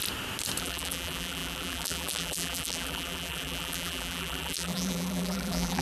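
Campfire crackling, with sharp irregular pops over a steady high hum. About four and a half seconds in, this cuts to birds singing over a low steady hum.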